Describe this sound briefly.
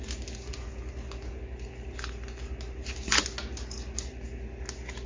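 Cardboard packaging and paper instruction leaflets being handled while a box is unpacked.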